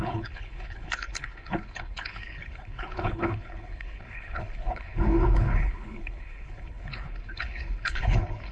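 Snow crunching close to the microphone: irregular footsteps on a packed-snow path, with a louder crunch about five seconds in as a clump of snow is handled right by the camera.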